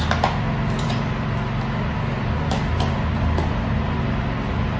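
Steady low room hum, with a few faint clicks and taps of boiled eggs being peeled and handled by hand.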